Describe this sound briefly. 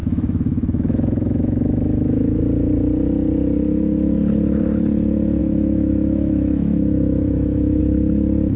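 ATV engine running under throttle as the quad is ridden along a dirt trail, its pitch rising and falling with the throttle.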